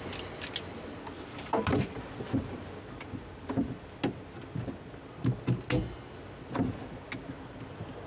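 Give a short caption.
Metal clicks and clanks of a jump lead's clamp being handled and clipped onto a car battery terminal, irregular and in ones and twos.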